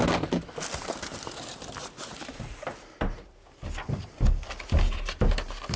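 Footsteps of a person climbing indoor stairs: a few irregularly spaced thumps.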